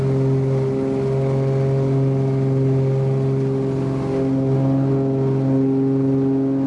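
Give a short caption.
Steady drone of a single-engine propeller airplane's engine and propeller in cruise flight, heard inside the cockpit: a loud, even hum that holds one pitch.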